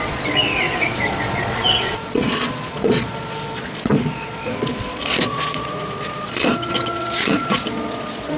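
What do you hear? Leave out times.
Outdoor ambience with insects and a few bird chirps.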